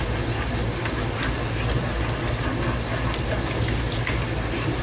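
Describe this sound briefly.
A spoon stirring a thick tomato-paste sauce around a nonstick skillet, with scattered small irregular clicks and pops over a steady low hum.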